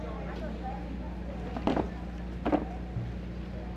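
Steady low electrical hum from an outdoor public-address system under faint, low voices, with two short, loud bursts about two and two-and-three-quarter seconds in.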